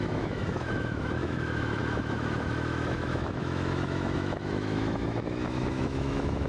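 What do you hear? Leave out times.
Triumph Tiger 1050's three-cylinder engine running hard, its note climbing several times as the bike accelerates through the gears and dropping briefly at a shift, over a steady rush of wind and road noise at the handlebar.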